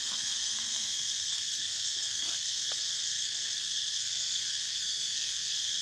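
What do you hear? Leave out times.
Loud insect chorus, a steady high-pitched drone that holds unchanged throughout.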